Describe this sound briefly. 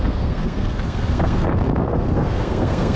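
Wind buffeting the action camera's microphone while skiing down a groomed piste, with the skis hissing and scraping over the snow, swelling in a few surges as the skier turns.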